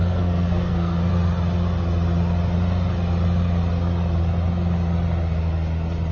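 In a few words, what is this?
tractor engine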